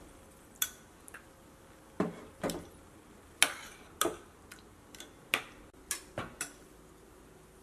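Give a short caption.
Metal spoons clinking and scraping against serving bowls and pots as food is scooped and served.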